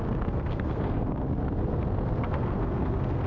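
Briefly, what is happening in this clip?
Wind rushing over the microphone and the steady rumble of a Vekoma Shockwave roller coaster train running at speed along its steel track, with many small rattling clicks.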